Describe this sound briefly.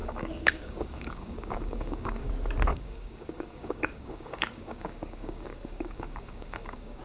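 A person eating close to the microphone: chewing and biting food.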